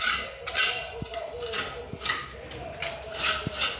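Steel trowel scraping cement mortar onto a plastered wall in a series of short rasping strokes, about two a second.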